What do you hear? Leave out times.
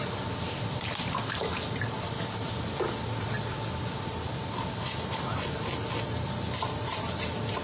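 Fish being cleaned by hand with a knife at a sink: small wet squishes, scrapes and drips, with many short irregular ticks over a faint steady hum.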